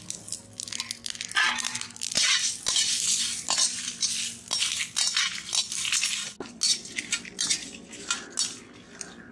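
Metal spatula scraping and clinking against an iron kadai, stirring whole spices, dried red chillies, cashews and grated coconut as they dry-roast. The scrapes come irregularly, with crunchy rustling from the dry ingredients.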